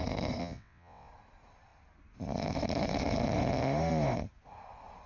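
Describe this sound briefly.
Kitten snoring loudly in its sleep.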